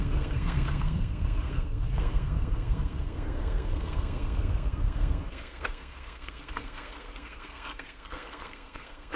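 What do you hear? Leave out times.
Wind buffeting a chest-mounted action camera's microphone as a Pivot Mach 429 Carbon mountain bike rolls fast over dirt and rocky singletrack, with tyre noise and scattered clicks and rattles from the bike over bumps.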